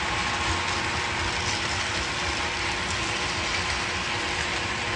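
HO scale model freight train rolling by: a steady hiss of small wheels on the track, with a faint steady engine drone from a DCC sound-equipped diesel locomotive's speaker.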